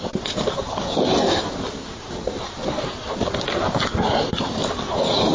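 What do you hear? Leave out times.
Close-up chewing of a mouthful of dry sesame seeds: a dense run of small crunches and crackles, with mouth sounds as each spoonful goes in.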